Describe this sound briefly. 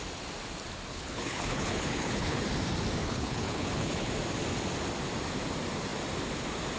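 Ocean surf breaking and washing up over the sand at the shoreline.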